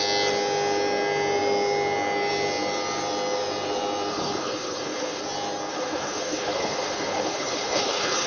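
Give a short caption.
Rikon 25-010H jointer-planer in thicknesser mode, its motor and cutterhead running.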